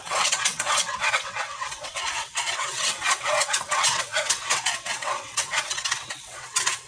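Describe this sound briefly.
Wire whisk beating fast around a small metal saucepan, a continuous rapid clinking and scraping of wire on steel, as chocolate is stirred into hot milk until it melts.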